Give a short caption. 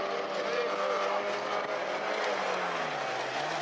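Several folkrace cars racing on a gravel track, their engines revving up and down as they accelerate and lift through the corners, over the noise of tyres on gravel.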